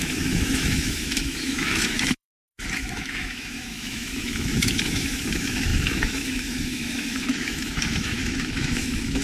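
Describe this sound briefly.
Mountain bike rolling fast over a dirt singletrack, heard from a mic on the handlebars: a steady rumble of knobby tyres on dirt, with constant rattling and clatter from the bike over bumps.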